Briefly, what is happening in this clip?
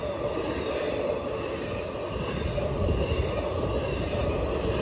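BNSF intermodal freight train's cars rolling past at speed.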